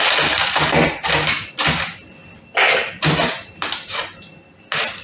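A bar of dark baking chocolate being broken into pieces in its paper and foil wrapper: crinkling wrapper and a series of short, sharp snaps, busiest in the first second and then coming about every half second.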